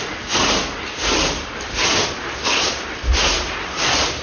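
Straw hand broom sweeping a carpet in quick, even strokes, one swish about every three-quarters of a second, seven in all.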